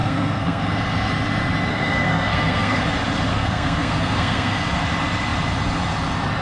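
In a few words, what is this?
machinery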